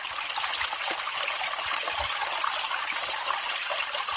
Small Creek/Brook
creek, water